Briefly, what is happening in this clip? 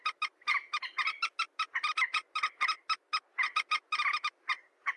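Common moorhen calling, played as a hunting lure call: a few longer, wavering notes.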